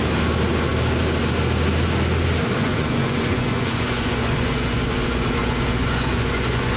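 Truck engine running as it drives, heard inside the cab, over a steady hiss of tyres on the wet road. The engine note drops about three seconds in.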